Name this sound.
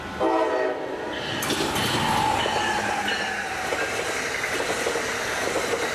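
passenger train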